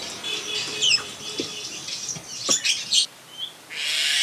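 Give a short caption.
Common mynas calling: fast clicking chatter.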